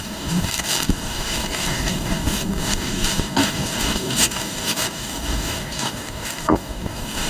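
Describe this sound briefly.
Footsteps through dry leaf litter on a forest floor: faint scattered rustling with a few sharp twig cracks.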